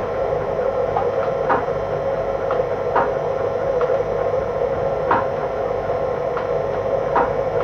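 Steady hum with faint, irregular ticks; the clearest come about every two seconds, with softer ones in between.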